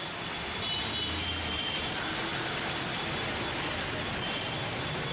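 Street traffic: a steady wash of vehicle engines and road noise, with a low engine hum swelling about a second in and a few faint high tones. It is heard from a vehicle moving along a flooded street.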